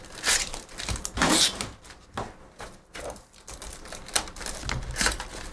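Plastic shrink-wrap crinkling and tearing, with cardboard rustling, as hands unwrap and open a sealed box of trading cards; irregular bursts of crackle rather than a steady sound.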